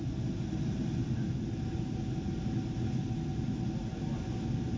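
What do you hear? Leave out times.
Steady cabin noise inside a Boeing 777-300ER in flight: the rumble and rush of airflow and its GE90-115B engines, with a faint steady whine.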